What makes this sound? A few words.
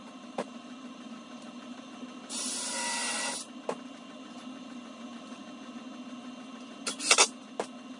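power drill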